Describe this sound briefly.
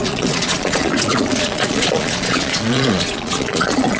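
Soy sauce pouring in a continuous gush from a bottle into a stockpot of simmering ingredients, a steady trickling splash.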